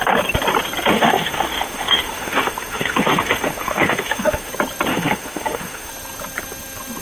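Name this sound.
paramotor engine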